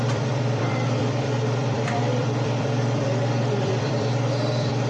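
Steady low hum of a running fan motor, with a few faint clinks of a utensil against the pot as boiled shrimp are scooped out into a bowl.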